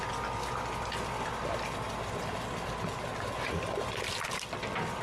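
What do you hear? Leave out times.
A pit bull mix chewing, licking and smacking on raw pork skin: wet, irregular mouth noises, with a few louder bursts of gnawing and smacking spread through the stretch.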